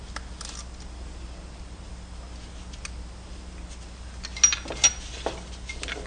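Metal parts clicking and clinking as an aluminum motor plate and stepper motor are handled and turned over on a bench. About five seconds in comes a quick cluster of sharp clinks, the loudest two with a brief ringing tone, followed by a couple of softer knocks.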